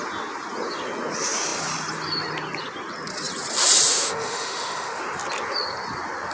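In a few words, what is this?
goose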